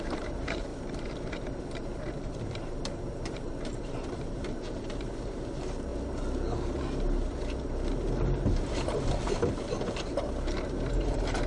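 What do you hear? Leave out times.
Vehicle driving slowly over a bumpy dirt track, heard from inside the cabin.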